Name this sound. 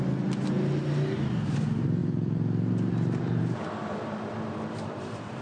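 vehicle engine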